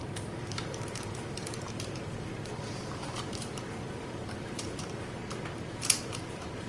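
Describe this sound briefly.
Sharp clicks and taps of small plastic and metal parts being handled as camber links are fitted onto an RC truck's rear hub; a few single clicks.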